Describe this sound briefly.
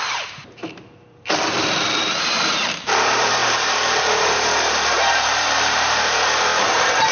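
Cordless reciprocating saw cutting metal on a car's underside. A short run winds down, and after a brief pause a longer cut starts.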